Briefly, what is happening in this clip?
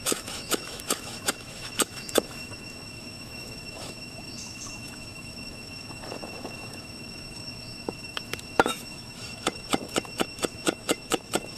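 Cleaver chopping lemongrass, kaffir lime leaves and chillies on a wooden chopping block.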